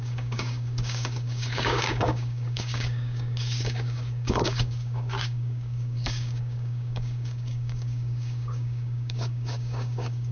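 Paper being handled and slid on a desk, with a few louder rustles in the first half, then light scratching of a pencil on paper, over a steady low hum.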